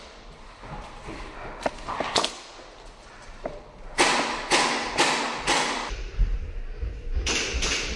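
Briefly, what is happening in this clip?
Gas-blowback airsoft rifle fire.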